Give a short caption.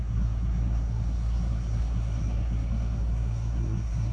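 Mahindra Arjun 555 tractor's four-cylinder diesel engine revved hard and held at high revs as it drives through deep paddy-field mud, easing off and revving up again in four long pulls. The strain is that of a tractor working to get through or out of the mud.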